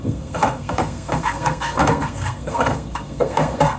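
Wooden spatula stirring and scraping a thick mixture of ghee-roasted wheat flour, jaggery and milk around a frying pan, in a quick, irregular run of scrapes.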